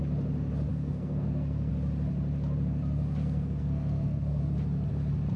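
Motorboat engine running at a steady cruise, a constant low drone that does not change.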